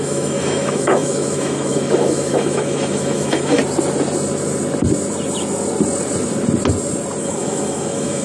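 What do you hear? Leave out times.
Steady high-pitched chirring of insects in the bush, with several sharp cracks scattered through it.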